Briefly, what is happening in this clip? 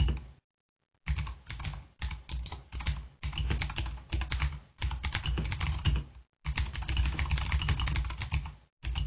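Typing on a computer keyboard.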